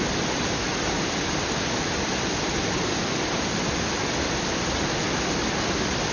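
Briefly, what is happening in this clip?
Heavy rain pouring down in a storm: a dense, steady hiss that does not let up.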